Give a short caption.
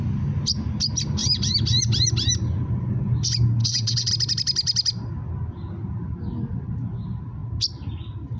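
Olive-backed sunbird singing.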